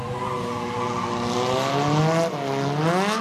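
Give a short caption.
Drift cars sliding with engines at high revs, the pitch of several engines rising and falling over each other, and tyres squealing and skidding.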